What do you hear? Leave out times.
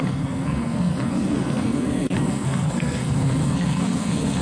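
Model freight train with a Brawa SOB Te 31 tractor running past on metal track.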